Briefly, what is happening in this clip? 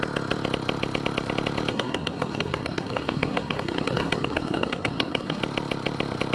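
A 2-stroke bicycle engine kit on a beach cruiser runs under way with a fast, buzzing chainsaw-like firing note.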